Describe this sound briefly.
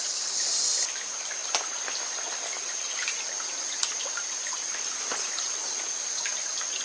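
Shallow forest stream trickling, under a steady chorus of high-pitched insect trilling.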